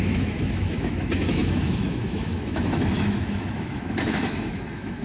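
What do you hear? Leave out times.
Norfolk Southern intermodal train's cars rolling past, a steady rumble with the wheels clacking over rail joints a few times.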